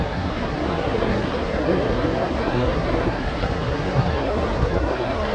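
Steady rush of a whitewater rapid, with wind buffeting the microphone.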